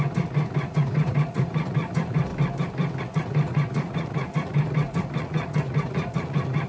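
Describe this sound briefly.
CNY portable embroidery machine stitching steadily, its needle mechanism running in a rapid, even rhythm. It is a stitching test after the machine was repaired and its thread tension was adjusted.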